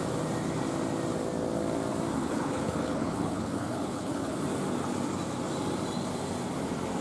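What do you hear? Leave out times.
Road traffic on a wet road: motorcycles, cars and buses passing, with engines running and tyres hissing on the wet surface.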